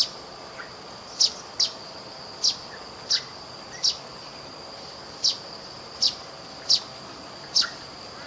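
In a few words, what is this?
insects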